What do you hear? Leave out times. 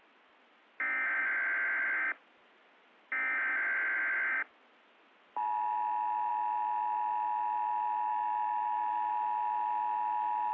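Emergency Alert System tones.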